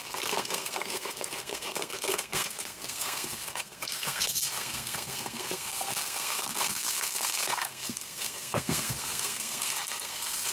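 Bubble wrap and brown paper wrapping crinkling and rustling as a parcel is cut open and the wrapped item pulled out by hand, in irregular crackles with a few sharper snaps.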